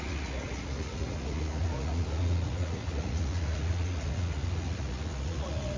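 A steady low rumble fills the large hall, with faint voices from a group of people underneath.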